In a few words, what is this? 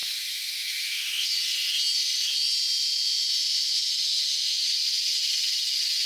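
insects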